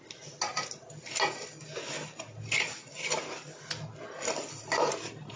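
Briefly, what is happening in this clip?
Hand mixing flour and a little water into a stiff dough in a stainless steel bowl: quiet rubbing and scraping against the steel, broken by irregular light clinks.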